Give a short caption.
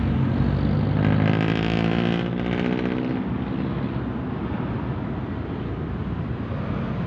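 Road traffic passing.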